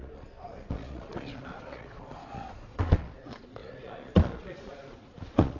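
Cardboard shoe boxes knocking on a countertop as they are handled: a few sharp thuds, about three, four and a half and five and a half seconds in, over background talk.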